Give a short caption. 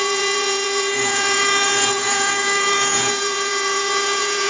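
CNC-1218 router spindle milling a wet stone slab under water coolant: a steady whine with many overtones over a hiss.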